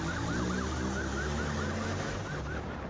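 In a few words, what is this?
police siren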